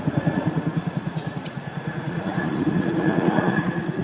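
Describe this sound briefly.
An engine running steadily with a fast, even pulse and a faint whine.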